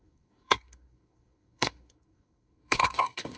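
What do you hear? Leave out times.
Hatchet splitting firewood into kindling.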